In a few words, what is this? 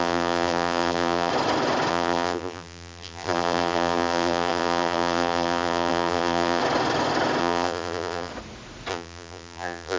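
sewing machine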